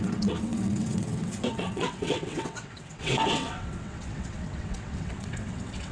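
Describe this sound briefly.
A stainless steel wok being handled during seasoning.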